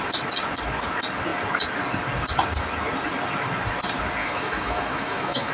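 Computer mouse buttons clicking, about a dozen short, sharp clicks, most of them in quick succession in the first second and a half and a few spaced out after that.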